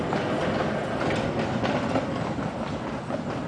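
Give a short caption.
Vintage single-deck electric tram running on its track, steel wheels clattering and clicking over the rails, easing off slightly as it pulls away.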